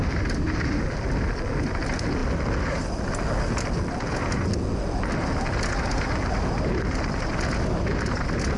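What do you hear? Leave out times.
Mountain bike descending a dirt jump trail, heard from a mounted action camera: steady wind buffeting on the microphone and tyre rumble over dirt, with frequent small rattles and clicks from the bike.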